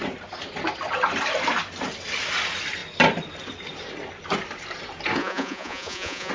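Water running and splashing, with a few knocks, the loudest a sharp clack about three seconds in.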